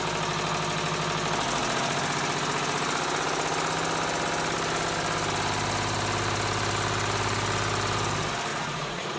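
Homemade three-cylinder eccentric-drive compressed-air motor starting suddenly and running fast, only two of its valves fitted. It gives a loud hiss over a steady mechanical drone. Near the end it drops in level and the individual strokes begin to be heard.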